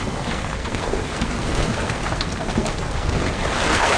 Jizanmilek, Koto island - Sound of the waves
Sound of the waves
Zoom H6 +Rode NT4